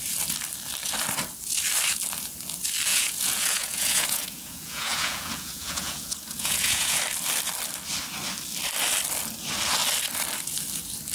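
Dry, crumbly concrete lumps and loose gravel crushed and crumbled between bare hands, giving an uneven run of dry crunches, roughly one every second or so.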